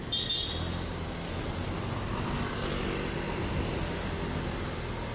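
Motorcycle running along a city street, a steady low rumble with road and traffic noise. A short high beep sounds about half a second in.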